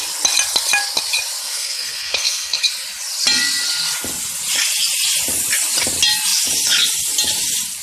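Chopped onion with spices sizzling in oil in a metal pot while a metal spoon stirs it, with a steady hiss and frequent small clinks and scrapes of the spoon against the pot.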